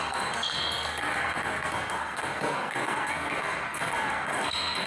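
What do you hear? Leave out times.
Table tennis balls clicking off paddles and tables in rallies on two tables, a quick run of sharp ticks. Some hits ring briefly with a short, high ping.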